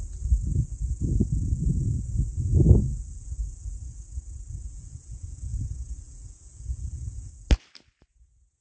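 A single .22 LR rimfire rifle shot about seven and a half seconds in: one sharp crack, after which the sound nearly cuts out for about a second. Before it, wind rumbles on the microphone over a steady high hiss.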